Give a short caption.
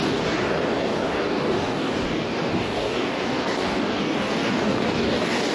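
Ocean surf washing onto a rock revetment: a steady rush that swells and eases, with wind buffeting the microphone.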